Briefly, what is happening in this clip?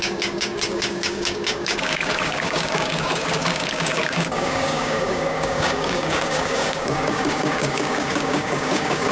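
Electric mixer motor humming steadily as its wire whisk beats a thick, creamy filling in a steel bowl.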